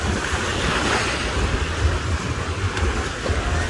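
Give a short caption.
Small waves breaking and washing up on a sandy shore, with wind buffeting the microphone as a low rumble.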